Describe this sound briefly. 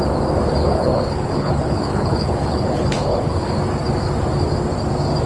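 Steady chorus of crickets and other insects: a high, evenly pulsing chirp over a thinner, still higher continuous trill.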